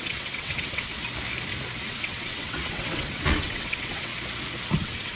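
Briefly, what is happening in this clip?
Sausage, corn and vegetables sizzling in skillets on an electric stovetop, a steady crackling hiss.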